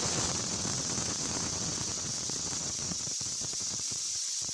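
Pressure cooker whistle blowing, letting off a jet of steam as a loud, steady, high-pitched hissing squeal; it shows the cooker has come up to pressure. Its lower sputtering thins out after about three seconds.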